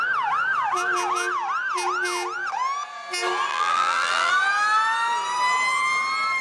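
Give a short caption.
Several emergency vehicle sirens on passing fire trucks and ambulances sounding at once, slow wails and fast yelps rising and falling over one another.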